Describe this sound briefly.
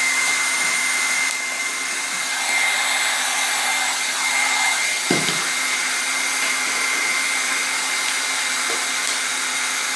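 Electric heat gun running steadily: a fan blowing with a constant high whine and a lower hum. A few short knocks and taps come through it.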